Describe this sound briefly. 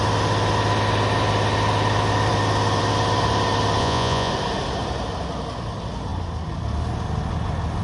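Engine of a heavy track-laying machine running steadily under load.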